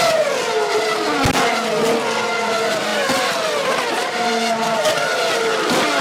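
Formula One cars with 2.4-litre V8 engines passing at high revs in quick succession, each engine note falling in pitch as the car goes by. A brief low thump about one and a half seconds in.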